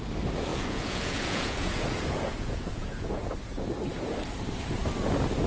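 Small waves breaking and foaming in the shallows of a sea shore, with wind buffeting the microphone throughout. The wash of surf swells into a louder hiss about half a second in.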